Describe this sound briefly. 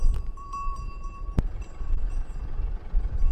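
Wind rumbling on the microphone.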